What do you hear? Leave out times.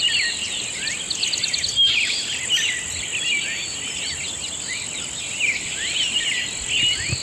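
Many birds singing at once in a dense, unbroken chorus of overlapping chirps and trills, with a few louder calls standing out. A steady high-pitched buzz runs underneath.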